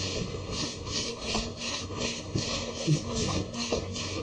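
Stiff bristles of a wooden-backed hard hair brush scraping quickly through short, thick, coarse hair, about three even strokes a second: brushing to train 360 waves.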